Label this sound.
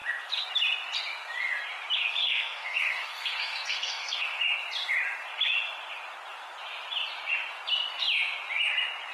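birds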